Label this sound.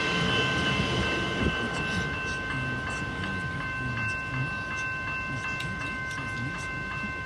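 train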